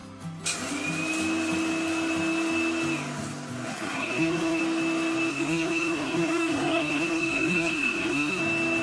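Small electric blade coffee grinder grinding coffee beans. The motor starts about half a second in with a rising whine, cuts out briefly partway through, then starts again and runs steadily.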